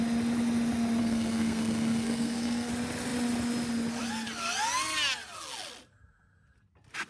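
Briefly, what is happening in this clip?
Electric outboard motor driving a boat at speed: a steady motor hum that slowly rises in pitch, over rushing water spray and wind.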